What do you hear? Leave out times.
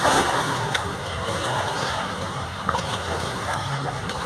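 River water washing against a rocky bank.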